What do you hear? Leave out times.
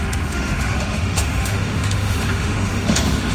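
Steady low rumble inside an Airbus A350 economy cabin, with a few light clicks and paper rustles as the seat-back pocket and its leaflets are handled.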